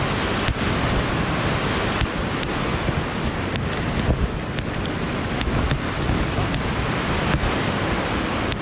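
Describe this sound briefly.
Shallow breaking surf rushing and foaming, with wind buffeting the microphone; the wash swells and eases as waves come and go.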